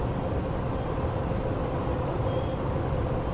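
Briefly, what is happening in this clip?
Metro Cammell EMU (MLR) electric train running at steady speed, heard inside the passenger carriage. Its ageing DC traction motors give it a steady, very bass-heavy rumble with a constant hum over it.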